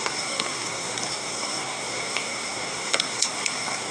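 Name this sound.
handling noise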